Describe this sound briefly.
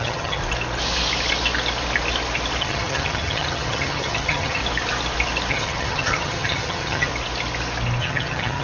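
Aquarium water trickling steadily, with small drips and splashes at the surface, over a low steady hum.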